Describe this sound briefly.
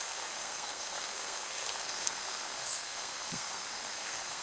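Outdoor natural ambience.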